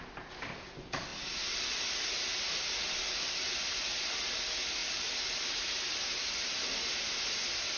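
A few light knocks, then about a second and a half in a dry ice blasting machine's compressed air starts with a sudden loud hiss that holds steady.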